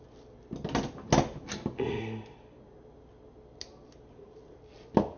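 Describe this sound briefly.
Handling noise from a wire wreath frame and deco mesh as a pipe cleaner is twisted on.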